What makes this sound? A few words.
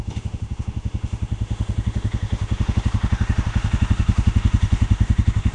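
motorcycle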